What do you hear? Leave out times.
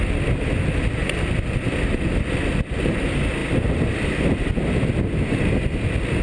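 Honda SH300i scooter's single-cylinder engine running on the move, mixed with heavy wind and road noise.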